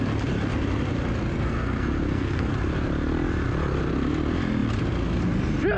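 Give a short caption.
Motocross dirt bike engine running hard, its revs rising and falling continuously as the bike is ridden.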